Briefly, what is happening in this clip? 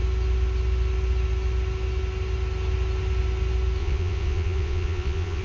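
An engine idling steadily: a constant low rumble with a steady hum above it.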